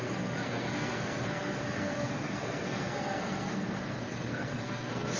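Steady hum and hiss of a shopping mall's air conditioning and hall noise, cutting out for an instant near the end.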